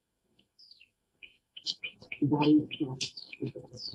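A songbird singing a quick run of short high chirps and downward-slurring notes, starting about a second in and busiest in the second half.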